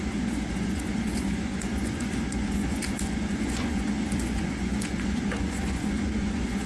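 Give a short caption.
Budgerigars feeding: scattered small clicks and taps of beaks pecking at seed and greens and feet shifting on newspaper.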